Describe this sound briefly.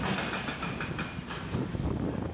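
Komatsu hydraulic excavators' diesel engines running, with scattered knocks. After a cut late on.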